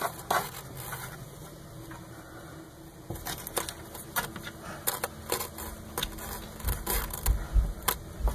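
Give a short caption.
Irregular clicks, rattles and scrapes of a string cat toy being dragged through a hole in a wooden shelf and snatched at from below, coming in busy flurries with short lulls between.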